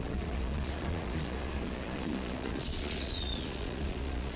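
MAN SG262 articulated city bus standing with its engine running as a steady low rumble. A knock comes about two seconds in, and just after it a loud hiss of compressed air as the pneumatic doors open.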